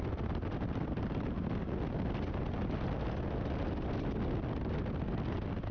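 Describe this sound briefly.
Stock car racing around an oval, heard from an onboard camera inside the stripped-out cabin: engine and road noise mixed with heavy wind buffeting on the microphone, a loud, steady wash of noise with no clear changes in pitch.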